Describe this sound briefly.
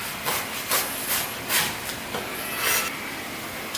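Chef's knife slicing an eggplant lengthwise on a wooden cutting board: soft cutting strokes and light taps of the blade on the board at an uneven pace.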